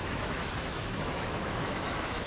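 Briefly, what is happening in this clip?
Double-stack intermodal well cars of a Norfolk Southern freight train rolling past at about 50 mph: a loud, steady rumble of steel wheels on rail with repeated clickety-clack as the trucks pass over rail joints.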